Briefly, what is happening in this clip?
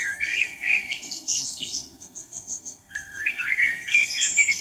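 Several songbirds singing at once, overlapping quick chirping and warbling phrases with short lulls between bursts.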